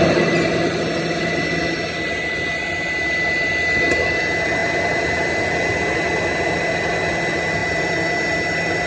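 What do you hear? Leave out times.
Hot air gun blowing steadily over a small circuit board to reflow the solder under its surface-mount parts, a continuous rush of air with a steady high whine.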